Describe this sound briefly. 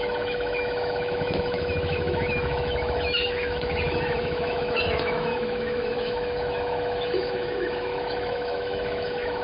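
Outdoor ambience at a bush waterhole: scattered short bird chirps over a steady high trill and a constant hum.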